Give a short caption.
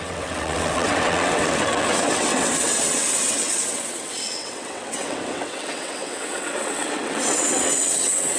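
Diesel-hauled intermodal freight train.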